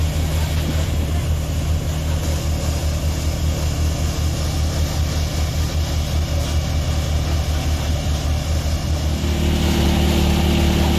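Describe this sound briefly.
Tractor-driven multicrop thresher running steadily while threshing soybean plants: the tractor engine's low, even running mixed with the whirring of the thresher's drum and belts.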